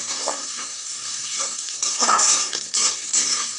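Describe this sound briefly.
Chopped onion, garlic, ginger and green chillies sizzling in hot mustard oil in a metal kadhai, with a steady hiss, while a spatula stirs them, scraping the pan in irregular strokes.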